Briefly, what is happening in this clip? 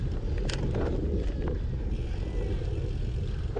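Wind rushing over the microphone over the rumble and rattle of a cyclocross bike ridden hard over rough ground, with a few sharp clicks and knocks.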